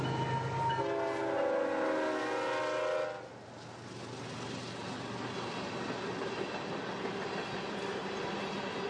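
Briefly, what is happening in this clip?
Diesel freight locomotive approaching and sounding its multi-note air horn.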